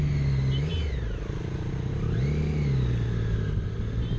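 Triumph Daytona 675R's inline three-cylinder engine riding through traffic: the revs drop about a second in, rise and fall again around the middle, then hold steady. Short high beeps come in briefly near the start and again near the end.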